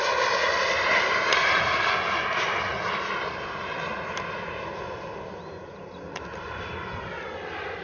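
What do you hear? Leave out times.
Model jet turbine of an RC de Havilland Vampire flying past overhead.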